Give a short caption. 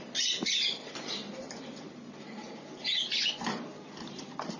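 Rainbow lorikeet scrabbling and fluttering in a wire cage: irregular clicks, knocks and rustles against the bars and fittings.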